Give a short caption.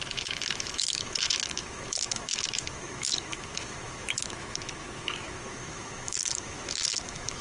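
Freshwater mussel shells being handled and scraped: scattered short clicks and scratches.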